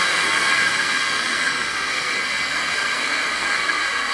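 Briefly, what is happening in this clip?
Antonov An-124's four Progress D-18T turbofans whining at taxi power as the freighter rolls toward and past, a steady high whine over a rushing noise.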